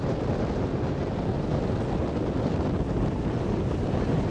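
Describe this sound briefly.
Steady wind buffeting the microphone on the deck of a moving cruise ship, a constant low rumbling rush with the wash of the sea mixed in.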